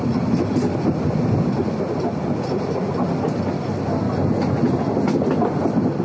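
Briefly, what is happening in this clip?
Passenger train running at speed, heard through an open carriage window: a steady rumble of wheels on the rails with scattered faint clicks.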